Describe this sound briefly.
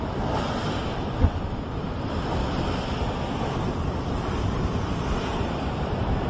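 Sea surf washing on the shore, with wind buffeting the microphone.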